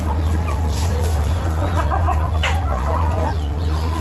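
Backyard flock of chickens clucking, a cluster of short clucks in the second half, over a steady low rumble.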